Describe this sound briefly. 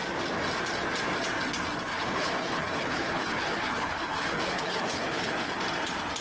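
Construction machinery running steadily on a building site, a continuous loud mechanical grinding noise with no pauses.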